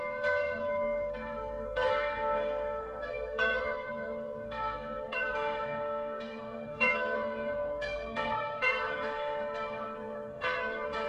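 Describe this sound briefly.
Three post-war bronze church bells from the Lera foundry, tuned to A, B and C sharp, swung together in a full peal (distesa). Their clappers strike in a dense, irregular, overlapping stream of strokes over a steady hum.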